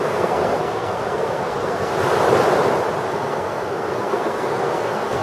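Small sea waves breaking and washing up a sandy beach in a steady wash, with one wave swelling louder about two and a half seconds in.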